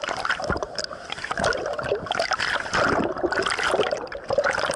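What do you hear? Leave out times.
Churning water at the foot of a waterfall, heard through an action camera held under the surface of the plunge pool: a dense, constantly fluctuating rush of bubbling water.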